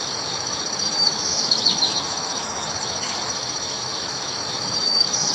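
Steady trilling of insects in a summer yard, with a few brief chirps over it around one and a half seconds in and again near the end.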